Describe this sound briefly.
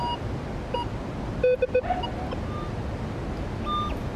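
Handheld metal detector giving short target beeps at several different pitches as its coil is swept over a dug spot, the buried target still signalling. Under it runs a steady rushing hiss of falling water.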